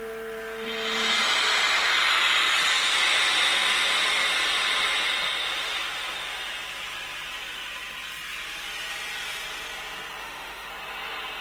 private concert, nov 22, 2007 - Köln, private concert, nov 22, 2007
excerpt from a private concert. playing: dirk raulf, sax - thomas heberer, tp - matthias muche, trb